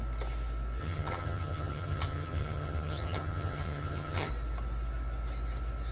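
A knife scraping the spines off a prickly pear cactus pad (nopal), one short scrape about every second, over a steady low machine hum with a constant high whine.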